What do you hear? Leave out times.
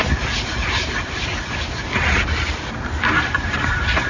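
Cloth rubbing against a wooden bowl spinning on a 1977 Coronet Major lathe, over a low motor hum. A few sharper scuffs stand out.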